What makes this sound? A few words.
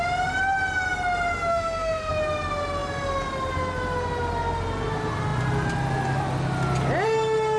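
siren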